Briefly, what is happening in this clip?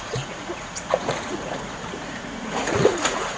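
Light splashing and lapping of pool water from a child's swimming strokes, with a few small sharp splashes.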